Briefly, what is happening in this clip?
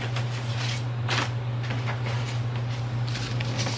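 A steady low hum runs throughout, with scattered light clicks and rustles of sticker sheets being handled.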